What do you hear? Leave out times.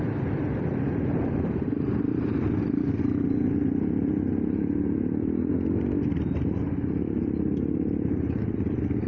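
Kawasaki Fury 125 motorcycle engine running under way, with wind rushing over the microphone.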